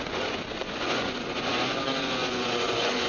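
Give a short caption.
Two-stroke 125cc TAG kart engine at race speed, its pitch climbing along the straights and dropping into the corners over and over.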